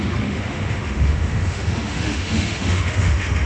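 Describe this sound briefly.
Freight train of tank cars passing close by: steel wheels rumbling and clattering over the rails in a continuous low rumble that swells and eases.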